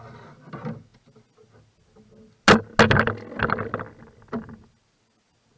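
Knocks and clatter in a canoe: two sharp knocks about two and a half seconds in, then a couple of seconds of bumping and rattling that dies away.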